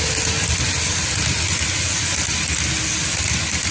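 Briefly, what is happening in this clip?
N-gauge model trains running along the track.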